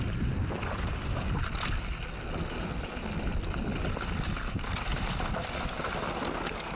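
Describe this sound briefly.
Mountain bike riding fast down a gravel and rocky dirt trail: tyres crunching and rolling over stones, with frequent rattles and knocks from the bike at each bump over a steady rush of wind noise.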